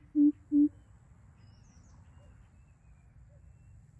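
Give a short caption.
Greater coucal giving its deep hooting call in runs of about seven hoots, each run growing louder.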